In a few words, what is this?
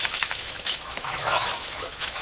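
dog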